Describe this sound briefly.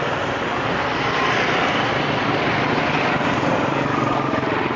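Street traffic, mostly motorbike engines running.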